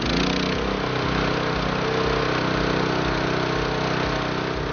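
Honda GX single-cylinder four-stroke engine on a Classen TS-20 slice overseeder, freshly started and running at a steady speed. Its pitch shifts briefly about half a second in, then holds even.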